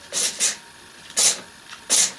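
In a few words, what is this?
toy electric motor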